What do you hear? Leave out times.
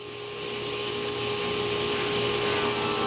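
Sliding panel table saw running with a steady whine while cutting an oak panel.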